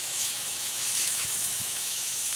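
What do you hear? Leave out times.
T-bone steak searing on a very hot cast iron griddle pan over a propane camp stove: a steady high sizzle.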